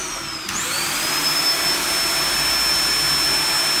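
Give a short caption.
Canister vacuum cleaner motor whining down as it is switched off.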